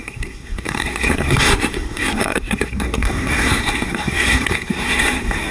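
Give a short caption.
Irregular knocks, bumps and rustling picked up by a helmet-mounted action camera as it is jostled.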